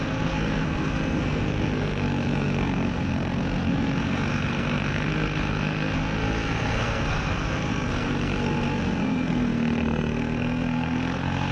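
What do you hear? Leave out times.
Small dirt-track race car's engine heard from on board, running steadily with its pitch rising and falling gently as it goes around the oval.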